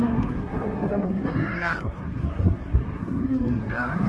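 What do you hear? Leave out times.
Cattle bawling in a pen: many moos overlapping one after another, some low-pitched and some higher.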